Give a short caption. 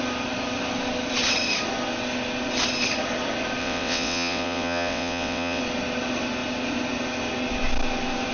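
Electric meat band saw running with a steady hum, its blade cutting through a large aair catfish. About ten cuts come as short, louder, hissy rasps as the blade goes through flesh and bone.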